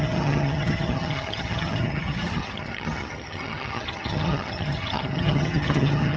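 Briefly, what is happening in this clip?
Wind buffeting the microphone and tyre noise from a mountain bike riding along, under a faint steady hum.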